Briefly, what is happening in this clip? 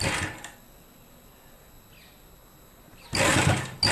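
Sewing machine stitching in runs.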